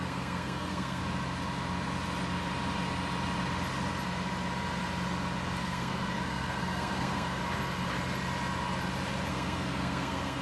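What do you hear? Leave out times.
Diesel engines of hydraulic excavators running steadily while a bucket tears down a building, with crunching and cracking of breaking masonry and wood.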